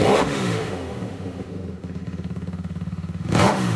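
BMW GS motorcycle's boxer-twin engine idling with a lumpy beat, blipped up and back down twice, about half a second in and near the end, as a trial aftermarket exhaust silencer is sound-tested.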